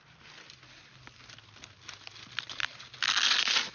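Dry, shredded palm-trunk pith and fibres crackling and rustling under a hand picking through them, with scattered small crackles and then a louder crunching rustle lasting under a second near the end.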